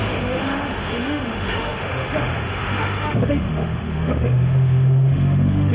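Several people talking at once, words unclear, over a steady low hum that grows louder in the second half.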